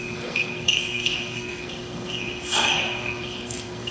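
Small liturgical bells jingling faintly on and off, in short shakes, over a steady low hum.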